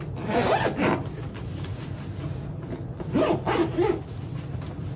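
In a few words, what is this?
zipper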